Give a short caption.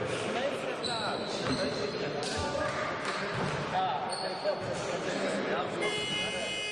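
Basketball bouncing on a hard court, with short high squeaks and indistinct voices in a large, echoing hall.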